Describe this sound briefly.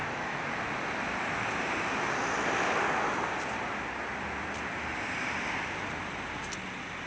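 Street traffic.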